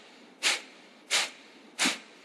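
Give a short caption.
Kapalbhati pranayama breathing.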